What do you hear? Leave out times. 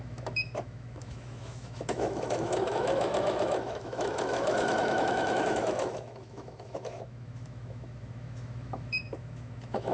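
Janome Memory Craft 5000 computerized sewing machine stitching through denim in three runs.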